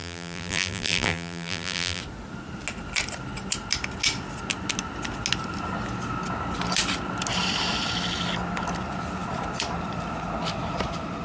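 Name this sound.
fishing reel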